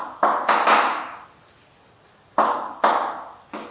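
Chalk striking and drawing across a blackboard: a quick series of sharp strokes, a pause of about a second, then a few more strokes as a ring of lines is drawn.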